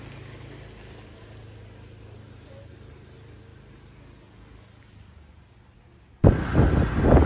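A faint low outdoor hum, then a sudden switch near the end to loud wind buffeting the microphone, with road noise from a moving vehicle.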